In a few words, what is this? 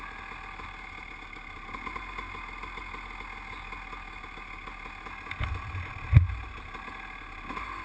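ATV engine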